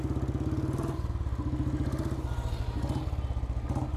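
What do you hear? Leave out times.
Royal Enfield Bullet single-cylinder engine and exhaust, fitted with an H2-style whistle in the bend pipe, running at low revs with an even pulsing beat.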